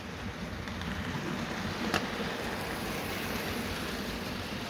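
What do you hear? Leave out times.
Bachmann OO gauge model of a GWR Hall class steam locomotive running with a train of goods vans: a steady whirr and rumble of motor and wheels on the track, growing louder as the train comes close.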